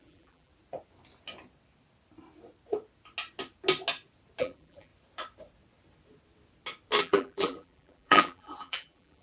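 Irregular metal clinks and knocks as a piston and connecting rod are pushed out through the cylinder bore of a BMW N52 engine block, in two clusters, one with a brief metallic ring.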